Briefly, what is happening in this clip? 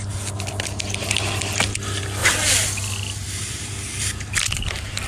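Steady low hum of a bass boat's electric trolling motor, with scattered clicks and scrapes from a baitcasting rod and reel being worked.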